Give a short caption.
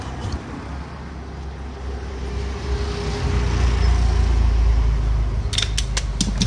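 Several sharp metallic clinks and knocks of tools and parts being handled.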